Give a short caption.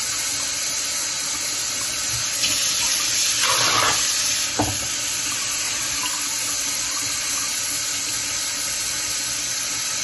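Tap water running in a steady stream into a large metal pot of soaked beans, filling it with fresh water.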